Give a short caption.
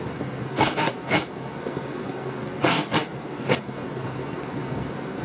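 Industrial coverstitch machine sewing with a single needle.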